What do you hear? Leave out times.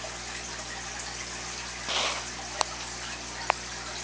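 Steady rush and trickle of water from an aquarium filter, with a faint steady low hum underneath. A few brief sharp clicks break in.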